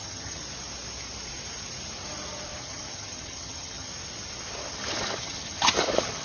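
Steady high-pitched chorus of summer insects. From about five seconds in, footsteps on the gravelly creek bank join it.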